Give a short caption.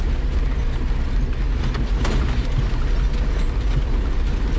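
Nissan Terrano 4x4 driving a dusty off-road track, its engine and tyre rumble heard from inside the cabin as a steady low drone.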